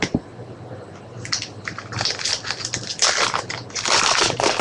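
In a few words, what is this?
trading cards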